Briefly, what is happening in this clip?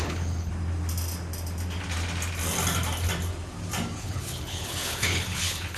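Tecno passenger lift car travelling down.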